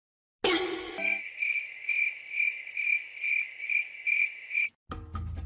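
Cricket chirping in an even, high-pitched pulse of about two chirps a second, after a brief pitched sound just under a second in; the chirping stops shortly before the end.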